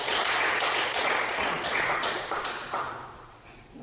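A run of sharp taps, two or three a second, echoing in a large hall over a faint hiss. The taps thin out and fade to quiet near the end.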